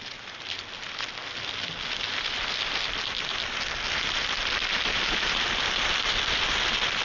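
Piezo contact-microphone recording from inside an ant nest: a dense, fine crackling of countless tiny clicks and rustles. It fades in and grows steadily louder.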